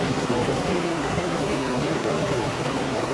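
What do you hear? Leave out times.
Steady rushing of water pouring through the gates of a river dam.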